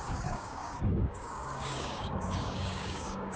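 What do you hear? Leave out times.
Aerosol spray-paint can spraying in short, repeated bursts, its hiss stopping and starting many times as a line is painted.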